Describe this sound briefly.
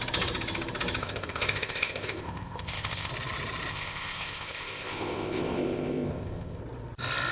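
Wood lathe running while a gouge cuts into a spinning Garry oak bowl blank: a loud, rough rush of shavings being peeled off over the motor's steady hum. The cutting breaks off and starts again abruptly a few times.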